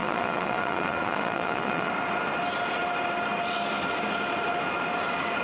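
High-speed electric passenger train running past at speed: a steady rolling rush of wheels on rail with a constant high whine over it.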